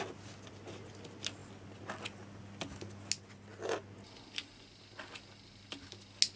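Small plastic clicks, taps and rubbing as a wired two-AA battery holder is handled and pressed onto an auto-darkening welding filter cartridge on a wooden table, with a sharper click near the end.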